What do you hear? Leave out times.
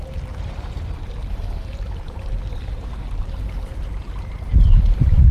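Small garden pond fountains trickling and splashing into the water, a soft steady sound.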